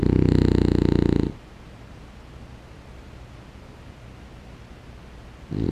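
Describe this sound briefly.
A sleeping French bulldog snoring.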